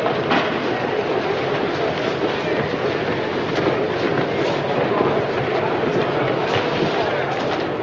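Crowd ambience of a busy railway-station concourse: many people talking indistinctly, with scattered footsteps and heel clicks.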